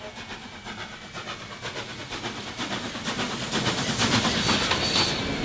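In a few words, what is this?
steam train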